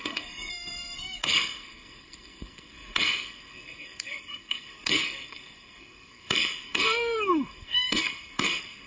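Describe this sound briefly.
Consumer fireworks going off.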